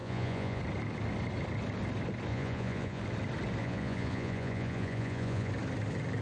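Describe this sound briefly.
Car engine running steadily as the car drives along.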